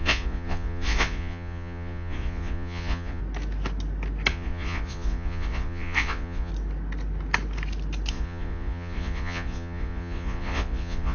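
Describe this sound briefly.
Plastic pens being handled: irregular small clicks and clacks as the pen barrels knock together and against their clear plastic case.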